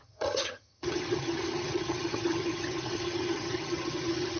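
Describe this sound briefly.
Dishes being handled: a spoon and pot knocking and scraping in irregular clinks.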